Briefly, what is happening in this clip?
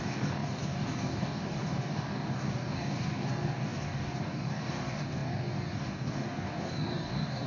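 Diesel switcher locomotives running at low speed, a steady engine drone.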